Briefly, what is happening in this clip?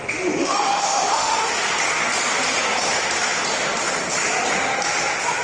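Table tennis ball clicking back and forth off bats and table in rallies. After points, loud cheering and talking from the spectators breaks out suddenly.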